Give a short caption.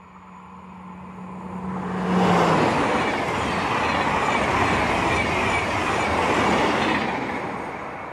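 A TGV inOui high-speed trainset passing at speed.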